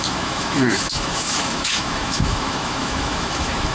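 A person eating roast chicken close to the microphone: a short hummed 'mm' of enjoyment, then a few sharp mouth clicks and smacks from chewing, and a soft low thump about halfway through.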